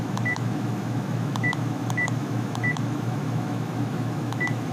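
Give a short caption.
Panasonic KX-TGM450S cordless phone handset keypad being pressed: about eight faint button clicks, each with a short high key-tone beep, in uneven groups as a phone number is keyed in before pressing talk.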